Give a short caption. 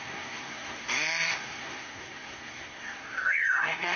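Common hill myna calling.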